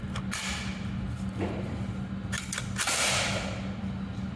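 Gunshots ringing through an indoor shooting range: a sharp crack soon after the start and a louder one about three seconds in, with a long echo. Just before the louder shot come two quick metallic clicks from handling the .22 HK416 rifle.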